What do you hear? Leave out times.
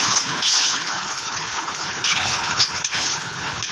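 Steady hiss and rattle of rice grains being roasted for puffed rice (muri), turned in the pan by a motor-driven stirring rod.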